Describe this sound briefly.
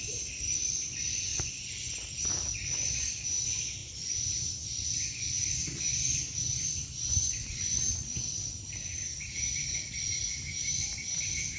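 Insects chirping.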